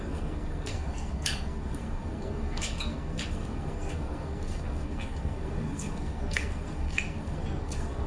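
Eating chicken porridge: scattered wet mouth clicks and chewing, with a spoon scraping and stirring in a small metal bowl, over a steady low hum.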